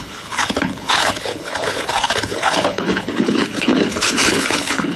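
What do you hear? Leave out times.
Thin sheets of green-coloured ice being bitten and chewed close to the microphone: a continuous run of sharp, crisp cracks and crunches.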